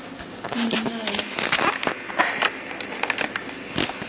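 A séance pointer sliding and clicking across a tabletop board, scraping at its busiest about a second and a half to two and a half seconds in, moving toward an answer to the question just asked.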